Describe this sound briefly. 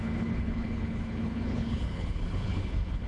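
Iveco city bus idling at a stop.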